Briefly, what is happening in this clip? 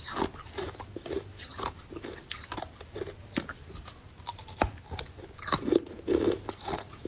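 Close-up crunching and chewing of green colored ice: sharp cracks as the ice is bitten.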